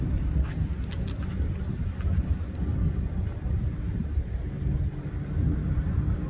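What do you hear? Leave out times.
Steady low rumble of urban outdoor background noise with a faint steady hum, broken by a few light clicks and taps.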